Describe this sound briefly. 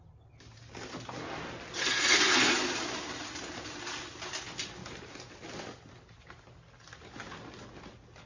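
A plastic bag of wood pellets being handled and poured into a pellet grill's hopper: rustling and scattered clicks.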